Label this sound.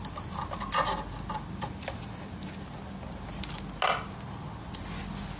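key clamp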